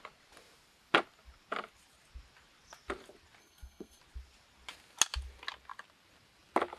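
Wood being chopped and broken by hand: irregular sharp cracks, about six loud ones spread over several seconds, some followed by smaller splintering ticks.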